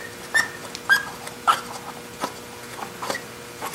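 Primer bulb on a Honda GX31 four-stroke engine pressed repeatedly by thumb: about seven short squeaks, roughly two a second at first and spacing out toward the end. It is pushing fuel through to the carburetor before a choked cold start.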